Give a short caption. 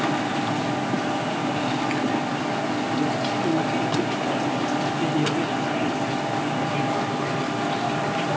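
Steady mechanical hum and hiss, like a pump or running water, with a few faint clicks.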